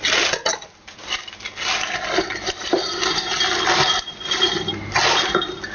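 Frozen peas poured from a plastic bag into a glass measuring jug, rattling and clinking against the glass, mostly from about one and a half seconds in.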